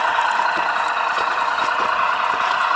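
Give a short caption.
Radio-controlled model Peterbilt truck driving under load: a steady mid-pitched engine-like drone with scattered small ticks.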